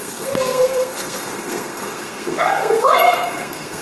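A dog whimpering: a faint short whine about half a second in, then two short rising whines about two and a half to three seconds in.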